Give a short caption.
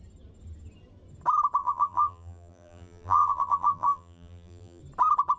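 Zebra dove (perkutut) cooing.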